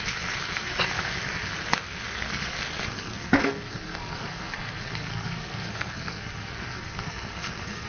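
Stir-fried vegetables sizzling in a hot pan: a steady frying hiss, with a few short clicks.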